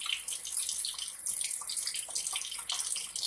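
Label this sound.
water tap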